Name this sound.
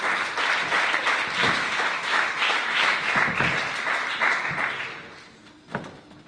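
audience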